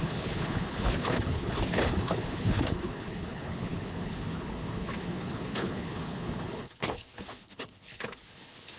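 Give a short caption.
Suzuki light truck heard from inside the cab.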